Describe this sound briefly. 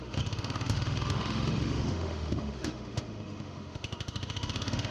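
Riding lawn mower's 14-horsepower engine running as the mower drives over snow. The engine note swells and eases a few times, with a few sharp clicks.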